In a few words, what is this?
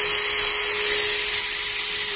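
chainsaw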